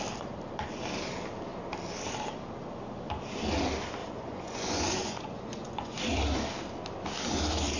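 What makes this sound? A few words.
paint roller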